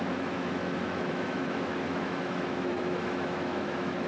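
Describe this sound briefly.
Running sound inside a JR Kyushu 817 series 3000 subseries electric train, in motor car MoHa 817-3002 with its Hitachi IGBT inverter drive: a steady hum made of several held tones that shift slightly in pitch, over wheel and track noise.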